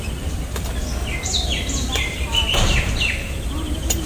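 A bird calling a quick run of high, falling notes from about one and a half seconds in, over a steady low rumble, with a couple of sharp clicks.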